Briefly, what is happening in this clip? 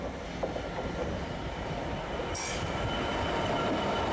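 Freightliner Class 66 diesel locomotive with its EMD two-stroke engine running steadily as it passes.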